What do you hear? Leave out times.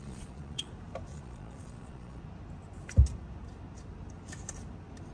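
Scattered light metallic clinks and taps of hand tools and metal parts being handled, over a steady low hum.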